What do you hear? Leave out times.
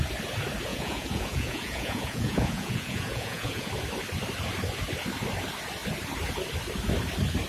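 Tall waterfall pouring into its plunge pool, heard from behind the falling curtain of water: a steady rushing with an uneven low rumble.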